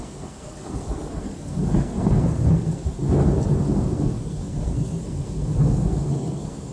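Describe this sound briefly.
Loud rolling thunder over steady rain.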